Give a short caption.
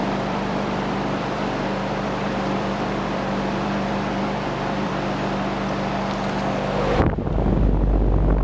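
Kenmore automatic box fan running.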